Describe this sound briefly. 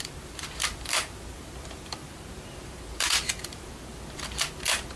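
Nikon F2 35mm SLR's mechanical shutter fired over and over, the shutter speed dial turned between shots. Each release is a pair of crisp clicks.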